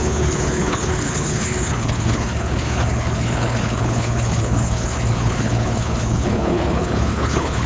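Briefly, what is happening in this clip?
Bobcat E35 compact excavator's diesel engine running steadily under hydraulic load as it grabs and carries a log.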